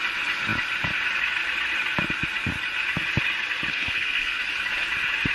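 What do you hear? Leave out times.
DCC sound decoder in a model Class 52 'Western' diesel-hydraulic locomotive playing a steady diesel engine sound through its small speaker.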